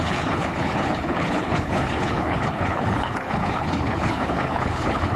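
Steady spray of water rinsing mud off a plastic toy dump truck.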